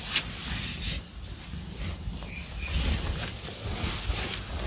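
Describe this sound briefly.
Irregular rustling and shuffling of a blanket or sleeping bag and tent fabric as someone moves about and lies down in a small tent, with scattered soft clicks.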